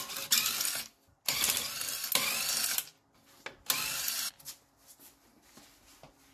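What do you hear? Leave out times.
Metallic clicking and clatter of a floor jack being worked and jack stands ratcheted up under a car.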